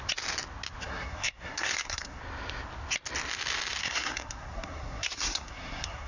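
Small ferrocerium fire steel being scraped hard with a steel edge, a series of quick, sharp, irregularly spaced rasping strikes that throw sparks. The rod works, but only gives off a few shavings because it is small.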